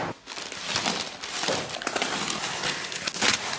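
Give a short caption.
Packing tape ripping and a foil insulated bag crinkling as a parcel is torn open by hand.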